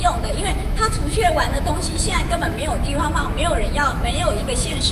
Freedom Plaza, Taipei City - Opposition to nuclear power
Famous writer, speech, Opposition to nuclear power
Binaural recordings
9 August 2013, ~21:00